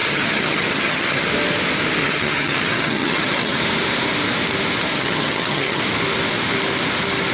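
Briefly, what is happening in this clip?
A waterfall in flood after heavy rain, swollen with muddy water, makes a steady, dense rush of falling water.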